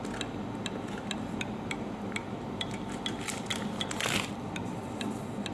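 Block of cheddar cheese being grated on a metal box grater: short, regular scrapes at about two or three a second, with one louder, sharper noise about four seconds in.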